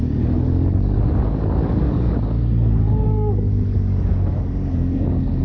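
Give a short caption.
Boat engine running steadily, with wind buffeting the microphone.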